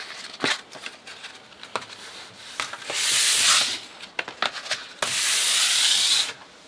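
Hand sanding with fine 600-grit sandpaper, done lightly. A few faint scratches and ticks come first, then two loud rasping strokes, a short one about three seconds in and a longer one near the end.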